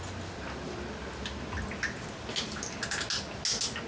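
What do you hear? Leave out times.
Shellfish shells being cracked and picked apart by hand.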